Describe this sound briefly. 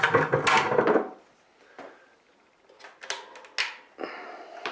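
Handling noises.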